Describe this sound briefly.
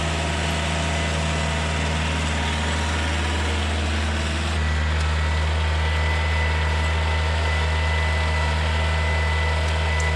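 Kioti compact tractor's diesel engine running steadily as it drives and works its front loader.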